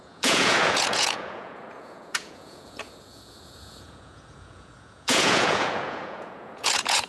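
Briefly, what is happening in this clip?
.357 Magnum carbine firing Buffalo Bore 180-grain long flat-nose loads.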